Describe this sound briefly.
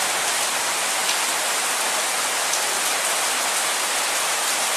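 Heavy downpour: a steady, even hiss of rain falling.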